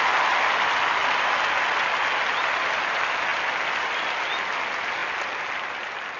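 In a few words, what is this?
applause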